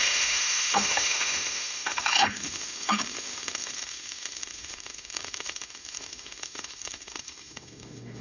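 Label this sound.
sizzling steak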